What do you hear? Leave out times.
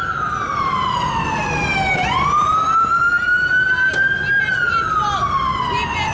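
Police siren in wail mode.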